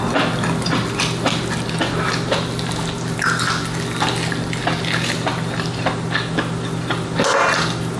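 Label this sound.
chewing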